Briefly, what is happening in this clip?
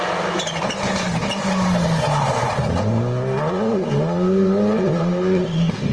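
Rally car engines at full throttle, two cars in turn, each accelerating through a tight bend. The engine pitch climbs and drops with gear changes.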